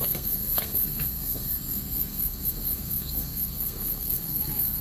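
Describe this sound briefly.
Insects chirping outdoors: a high-pitched, evenly pulsing chirp that keeps on steadily over a low rumble.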